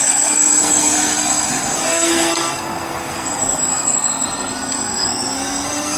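Electric motor and propeller of a ParkZone VisionAire RC plane whining at takeoff. The pitch rises sharply at the start, then the sound grows fainter as the plane climbs away. About halfway through, the pitch dips and rises again as the throttle is worked.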